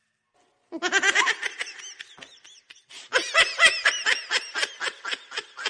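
A litter of puppies yelping and squealing over one another in quick, high-pitched cries, starting about half a second in and thinning out toward the end.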